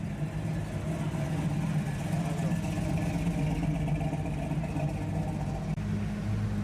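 1969 Chevrolet Camaro SS V8 rumbling at low speed as it drives slowly past, growing louder. About five and a half seconds in, a deeper, louder engine note from the next car takes over.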